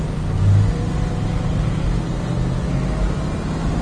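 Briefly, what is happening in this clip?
Range Rover Sport engine and drivetrain working under load, heard from inside the cabin as the SUV pushes through deep sand.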